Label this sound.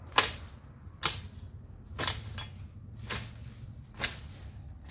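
hoe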